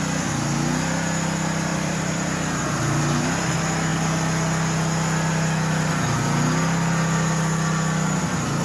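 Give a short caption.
Engine of a portable band sawmill running steadily.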